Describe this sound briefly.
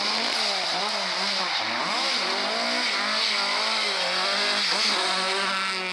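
Rally car engines at full throttle on a stage. First a Renault Clio rally car runs hard past.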